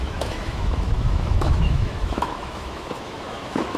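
Tennis ball being struck during a rally: four sharp knocks about a second apart over a low steady rumble.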